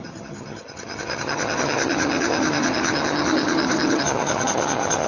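A chakpu, a ridged metal sand funnel, being rasped with a metal rod so that it vibrates and trickles coloured sand onto a mandala. The rasp is rapid and even, starting about a second in and growing louder, and a thin high ring joins it later.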